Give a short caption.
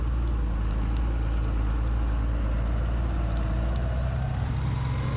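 Motorcycle engine running steadily at low speed, a low, even drone.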